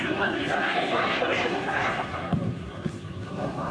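Players shouting and calling to each other across the pitch, with a single sharp thud of a football being struck about two and a half seconds in.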